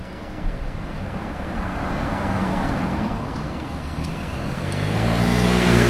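Cars passing on a street. One goes by close near the end, its tyre noise and engine hum swelling to a peak; a fainter swell of passing traffic comes about two and a half seconds in.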